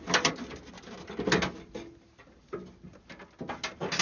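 Metal clanks and scrapes as the heat exchanger and burner chamber of a Takagi tankless water heater are fitted into the unit's sheet-metal body: a few irregular knocks and rubbing noises, quieter in the middle.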